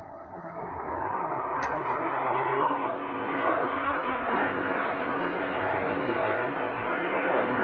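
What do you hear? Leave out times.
Jet engines of a five-plane formation of F/A-18 Hornets flying past.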